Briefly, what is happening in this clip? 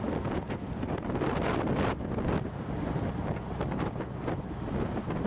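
Open dune buggy driving along a road: its engine running under heavy wind buffeting on the microphone.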